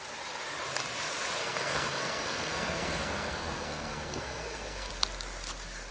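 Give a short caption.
Off-road 4WD engine running at low speed as the vehicle crawls over a rough track.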